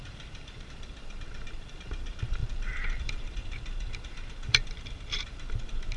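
Low rumble and buffeting on a climber's head-mounted camera microphone, with a few sharp metal clinks about five seconds in from climbing hardware on the harness and rope.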